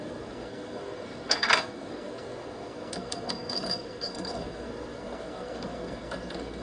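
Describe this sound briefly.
Metal parts and tools being handled on a workbench.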